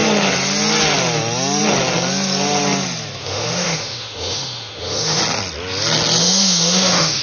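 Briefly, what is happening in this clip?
Stihl FS 460-C brushcutter's two-stroke engine running at high revs while its 3.3 mm nylon trimmer line cuts fresh grass.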